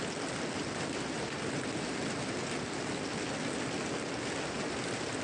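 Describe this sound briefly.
Steady rain falling on garden trees, leaves and vegetable beds: an even, unbroken hiss of rainfall.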